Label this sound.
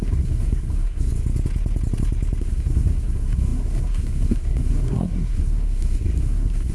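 car engine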